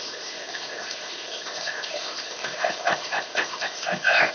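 Pomeranian–Chihuahua puppy licking a man's ear: a run of short wet smacking and slurping sounds starting a little under three seconds in, with a short laugh from the man near the end.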